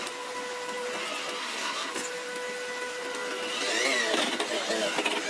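Electric motor and drivetrain of a WPL C74 Suzuki Jimny RC crawler whining at a steady pitch as it crawls along. About three and a half seconds in, the whine rises in pitch and turns rougher and louder as the tyres churn through mud and water, then settles back.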